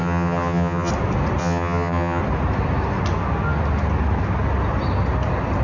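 City street ambience: a steady low rumble of road traffic, with a few faint clicks about half a second in and again near the middle.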